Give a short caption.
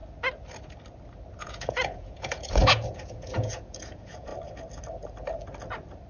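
Zebra finches at a wooden nest box: scattered faint short calls and clicks from the birds moving about, over a faint steady hum.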